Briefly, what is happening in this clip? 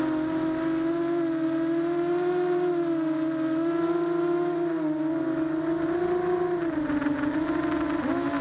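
ZMR250 FPV quadcopter's motors and propellers whining in flight, heard close up from the onboard camera.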